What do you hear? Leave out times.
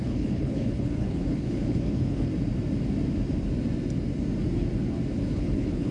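Passenger airliner cabin noise in flight: the engines and rushing air make a steady low rumble. Faint voices come through now and then.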